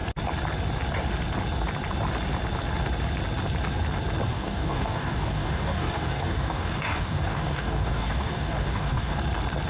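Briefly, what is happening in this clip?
Pot of watercress and pork soup at a rolling boil, bubbling steadily with many small pops.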